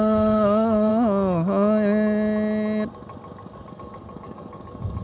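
A singer holding one long sung note with small bends in pitch, which breaks off about two and a half seconds in, followed by a quieter stretch of faint background noise.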